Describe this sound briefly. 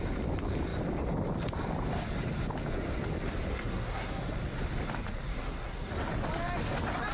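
Wind rushing over the helmet or bike camera's microphone on a fast mountain-bike descent, with the tyres rolling over dirt and the bike rattling on rough ground.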